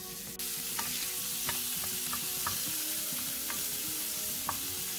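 Chopped bacon sizzling in a stainless steel frying pan, with light taps of a wooden spoon stirring it. The sizzle gets louder just under half a second in and cuts off just before the end.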